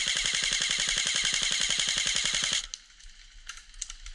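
G&G CM15 electric airsoft rifle firing one long full-auto burst: a rapid, even stream of shots from the gearbox cycling, which stops abruptly about three seconds in. A few faint clicks follow.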